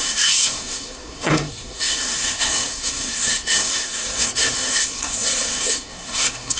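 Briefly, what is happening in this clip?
Electric iron sliding back and forth over folded cloth, an irregular rubbing swish, with a couple of sharp knocks.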